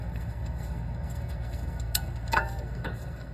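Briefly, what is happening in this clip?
Scattered small metallic clicks and ticks as a T40 Torx bit is turned clockwise in a 2015 Hyundai Sonata's electric-parking-brake rear caliper, winding the brake piston back in so new pads will fit.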